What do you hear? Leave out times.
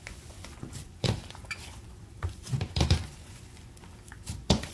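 Hands squeezing, kneading and stretching slime, giving irregular sharp pops and clicks, a few of them longer and crackling.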